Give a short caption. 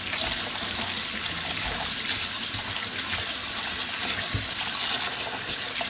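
Kitchen tap running in a steady stream into a stainless steel bowl of cut vegetables in a steel sink.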